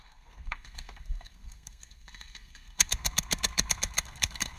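A paintball marker firing a rapid string of about fifteen shots, roughly eight a second, for nearly two seconds starting about three seconds in. Scattered fainter pops come before it.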